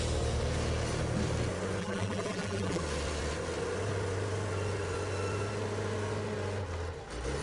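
Grapple skidder's diesel engine running hard under load as the machine works through deep mud, the low engine note shifting a few times.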